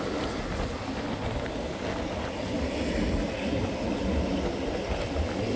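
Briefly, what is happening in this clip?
Steady rumble of a moving passenger train heard from its coach side: wheels running on the rails and the carriages' running noise, with no breaks.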